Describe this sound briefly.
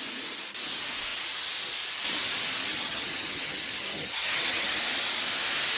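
Spray gun hissing steadily as it sprays finish onto a wooden dresser, broken by a few short pauses between passes.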